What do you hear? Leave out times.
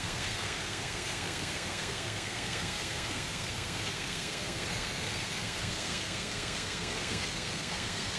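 Falling Springs Falls, a tall waterfall dropping freely over a cliff onto rocks.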